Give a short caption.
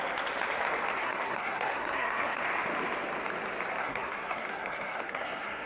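Spectators clapping with crowd noise in a large, echoing hall, slowly dying away.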